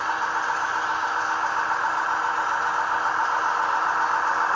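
HO scale model train running on the layout, with a Union Pacific locomotive model rolling past freight cars: a steady, unchanging running sound carrying a few steady tones.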